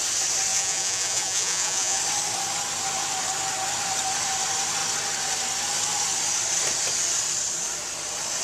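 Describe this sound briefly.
1955 Buick Century's 322 cubic-inch Nailhead V8 idling steadily, with a constant hiss over the engine note.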